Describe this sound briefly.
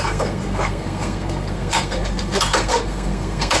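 Irregular light clicks and metallic clinks of aluminium LED backlight strips and a small tool being handled against the sheet-metal backplate of an LCD TV during strip replacement.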